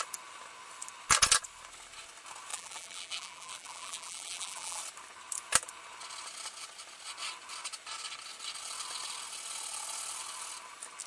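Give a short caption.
Felt-tip permanent marker nib scratching and rubbing across card stock while colouring in areas, broken by a few sharp clicks from handling the markers and their caps.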